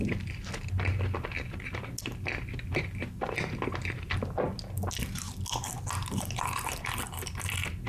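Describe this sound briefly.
Close-miked eating sounds: chocolate layer cake being chewed, with many small wet mouth clicks and crackles.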